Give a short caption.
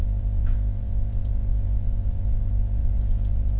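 Steady low electrical hum, with a few faint, scattered clicks.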